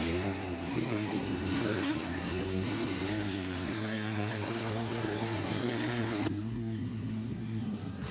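Motocross race bikes' engines revving hard on the track, several at once, their pitch rising and falling with throttle and gear changes. Near the end one engine's pitch dips and then climbs again.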